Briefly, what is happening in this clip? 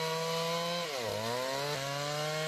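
Two-stroke chainsaw cutting through timber under load.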